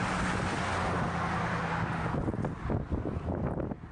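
A vehicle going by on the road, a steady hum that fades out about halfway through, followed by a few light clicks and knocks.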